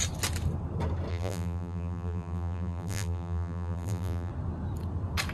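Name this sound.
leaf rustling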